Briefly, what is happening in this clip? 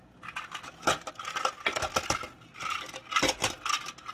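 Plastic handling and a few sharp clicks as domed lids and sleeves go onto plastic iced-drink cups, over a steady low hum.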